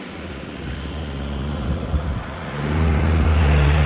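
A van's engine coming up from behind and passing close by, its low hum growing louder and loudest near the end as it draws alongside, with tyre and wind hiss.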